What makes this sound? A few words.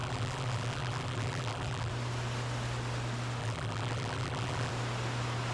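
river water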